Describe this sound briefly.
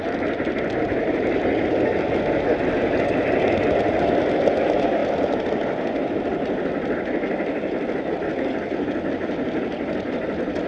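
Large-scale model train rolling along its track, heard from a camera riding on the train.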